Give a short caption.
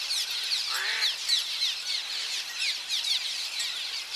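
A large flock of swallows calling as they swarm: many quick, high, falling chirps overlap without a break.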